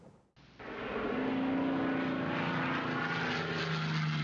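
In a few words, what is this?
propeller aircraft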